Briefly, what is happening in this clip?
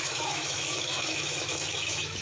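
Water running steadily from a tap, with a low steady hum beneath it.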